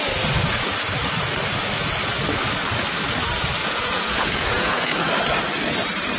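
Steady rushing noise of river water and wind heard from a canoe on the river. A short falling call comes at the very start, and a light knock or two about four and a half seconds in.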